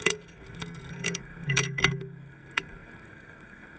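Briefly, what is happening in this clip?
Underwater sound picked up through a GoPro's waterproof housing hanging on a fishing line.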